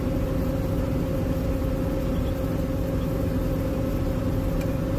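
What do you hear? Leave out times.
Combine harvester running steadily at working speed, heard from inside its cab while its unloading auger empties grain into a truck: a constant machine drone with a steady hum.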